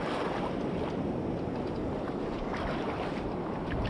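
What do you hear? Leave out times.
Shallow sea water sloshing and splashing around a camera held at the surface, with wind on the microphone.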